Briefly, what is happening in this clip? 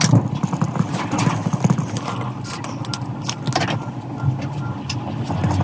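Hands handling packaging on a wooden desk: scattered light taps and knocks of cards and paper on the tabletop.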